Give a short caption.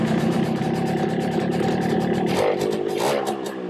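Yamaha RX 135 Tiger's single-cylinder two-stroke engine running just after being kick-started, its first run since the spring that had jammed it was removed.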